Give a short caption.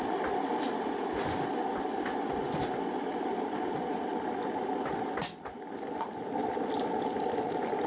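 Electric kettle heating water up to the boil: a steady, loud rushing rumble, with a few light clicks and knocks from the counter on top.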